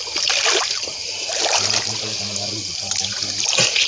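Shallow, weedy lake water splashing and trickling as a hand rummages through it, with water dripping and running off in irregular bursts.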